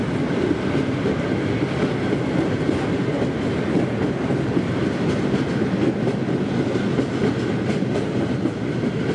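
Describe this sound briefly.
Freight train of loaded coal hopper wagons rolling past behind an electric locomotive: a steady rumble with wheels clacking over the rail joints.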